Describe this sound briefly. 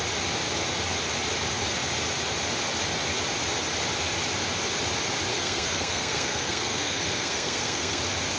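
Heavy rain pouring steadily, a constant even hiss that does not let up.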